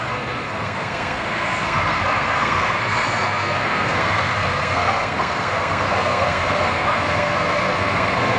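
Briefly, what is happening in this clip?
Large farm tractor's diesel engine running steadily at close range, a continuous low hum and rumble with no breaks.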